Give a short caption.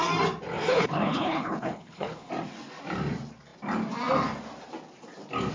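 Four young pigs in a pen grunting and feeding at the trough in irregular bursts.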